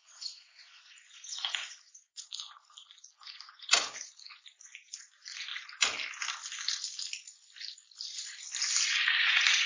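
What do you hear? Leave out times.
Pork tocino sizzling in hot oil in a frying pan.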